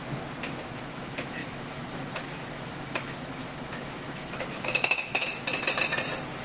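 Muddler mashing lemon and blueberries in a metal cocktail shaker tin: single knocks about once a second, then a quick run of clinks with a metallic ring. Near the end come two louder knocks as the tin is set down on the bar.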